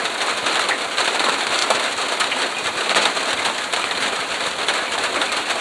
Horní Orlice, Červená Voda, Česká republika - rain